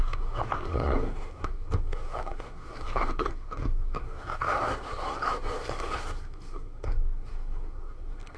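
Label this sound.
shrink wrap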